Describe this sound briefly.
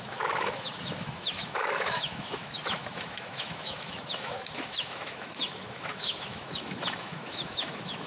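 Hoofbeats of a thoroughbred cantering on deep arena sand, dull and faint.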